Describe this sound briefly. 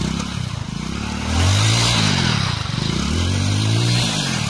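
Small motorcycle engine running with quick firing pulses.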